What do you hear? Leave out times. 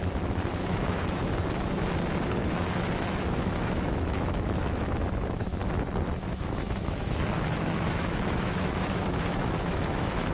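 A quadcopter drone's motors and propellers running in steady flight, heard through its onboard camera's microphone as a loud, even buzz with wind noise.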